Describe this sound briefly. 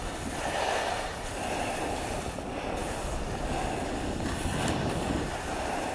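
Skis sliding and scraping over tracked-up packed snow through a run of turns.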